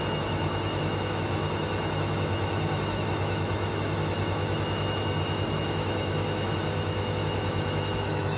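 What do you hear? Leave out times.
Beko WM5122S washing machine spinning its drum in the interim spin between wash and rinse: a steady motor hum with a high whine.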